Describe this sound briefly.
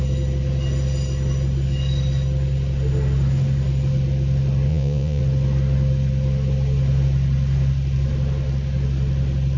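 JR Central KiHa 11 diesel railcar running along the line, its engine giving a steady low hum over the rumble of the wheels on the track.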